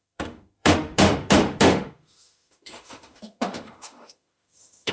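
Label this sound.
hammer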